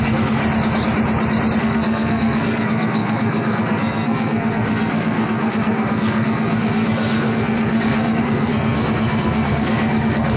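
Klotok river ferry's inboard engine running steadily at idle, with a fast, even beat and a steady low hum.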